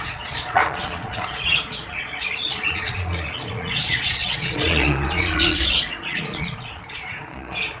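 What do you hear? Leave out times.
Several exhibition budgerigars chattering and warbling continuously, a dense run of quick chirps and short squawks.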